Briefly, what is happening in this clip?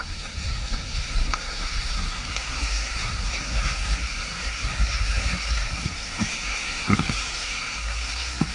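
Churning river whitewater rushing and splashing close against a pole-mounted action camera, with a heavy low rumble of water buffeting the camera.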